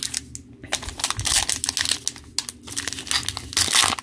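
Panini foil trading-card pack crinkling in the hands and being torn open, a dense run of sharp crackles that is loudest about one and a half seconds in and again near the end.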